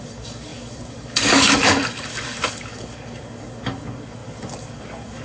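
Hand-washing dishes in a stainless steel sink: a short splash of water about a second in, then two light knocks of a ceramic mug and plastic container, and quiet sponge scrubbing.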